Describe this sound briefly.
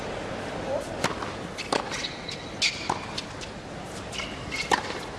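Tennis rally on a hard court.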